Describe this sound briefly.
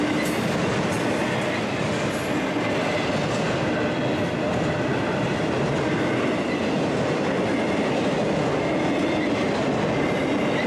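Double-stack intermodal container well cars rolling past, a loud, steady rumble of steel wheels on rail with occasional clicks.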